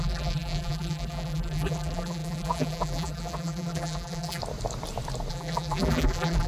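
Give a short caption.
Chicken curry boiling in a pot.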